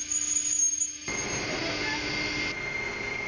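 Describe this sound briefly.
Corail Intercités passenger coaches rolling past at speed.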